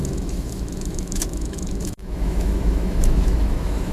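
Steady low road and engine rumble of a Mazda Scrum kei cargo van driving, broken by a sudden momentary dropout about two seconds in.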